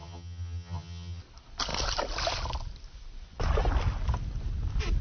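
Water sloshing and splashing around a kayak, with wind rumbling on the microphone. There is a short louder burst about two seconds in, and steadier noise from about three and a half seconds.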